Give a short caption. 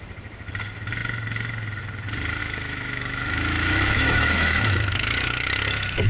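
ATV engine idling.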